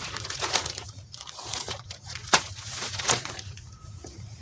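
Plastic mailer bag crinkling and crackling as it is handled, in irregular bursts, with two sharper crackles past the middle.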